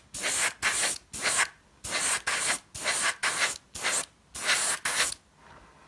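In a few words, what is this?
airbrush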